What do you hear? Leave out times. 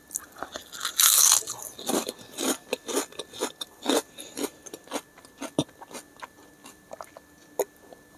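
Crisp papad being bitten and crunched close to the mouth, with softer chewing between bites.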